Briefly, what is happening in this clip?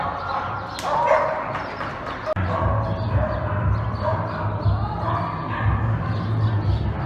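Dogs barking repeatedly, over people's voices.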